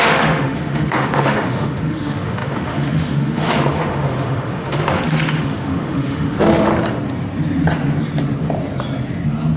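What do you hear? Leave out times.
Bangles clinking as they are stacked one by one on a bangle stand: a few sharp clinks spread out.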